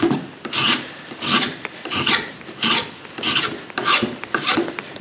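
Hand file stroking across the steel edge of a card scraper cut from an old handsaw blade, in repeated push strokes about one and a half a second, filing the rounded edge flat and square.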